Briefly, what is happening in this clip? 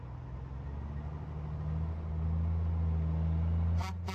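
Kenworth semi truck's diesel engine rumbling and rising in pitch as it pulls away.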